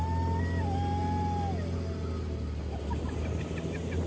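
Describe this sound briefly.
Motorboat engine running with a steady low hum while towing a banana boat.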